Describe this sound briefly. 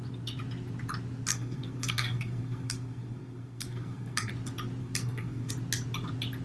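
Typing on a computer keyboard: irregular key clicks with short pauses between runs, over a steady low hum.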